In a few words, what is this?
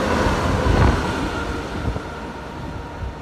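train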